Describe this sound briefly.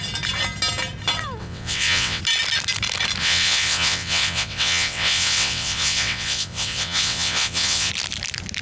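Plastic cat-food pouch crinkling while dry food is shaken out of it into a metal dish.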